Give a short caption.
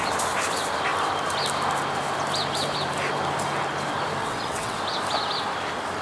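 Birds chirping and calling over a steady outdoor hiss.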